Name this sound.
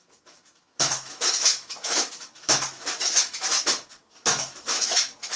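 toy dart gun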